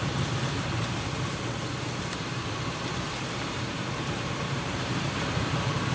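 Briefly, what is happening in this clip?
Silence.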